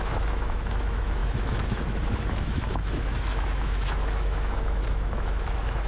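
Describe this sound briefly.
Wind buffeting a camera microphone mounted outside a Suzuki Vitara as it drives a gravel road, a steady low rumble over the hiss of tyres on gravel. Small stones give scattered ticks.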